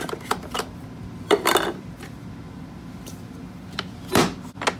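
Scattered clicks and knocks of hard objects being handled at a storage box, with one sharp knock about four seconds in.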